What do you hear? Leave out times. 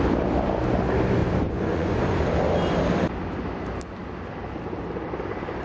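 Steady loud engine noise of firefighting aircraft working over a burning pine forest.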